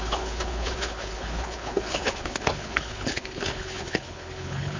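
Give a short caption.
A vehicle crawling up a rocky dirt trail: a low engine rumble with many short clicks and knocks from tyres on loose rock.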